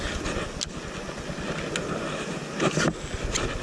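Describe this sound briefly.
Steady rushing of shallow river water.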